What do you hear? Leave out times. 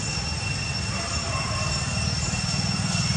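Steady outdoor ambience.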